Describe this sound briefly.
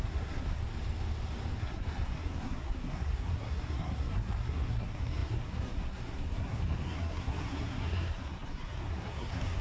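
Hitachi diesel-electric locomotive's engine running with a deep, steady rumble as it rolls slowly past.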